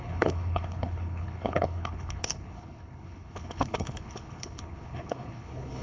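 Scattered light clicks, taps and rattles of a cordless drill and small parts being handled, with a low hum for the first couple of seconds.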